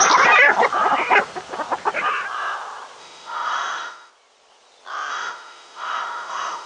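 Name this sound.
chicken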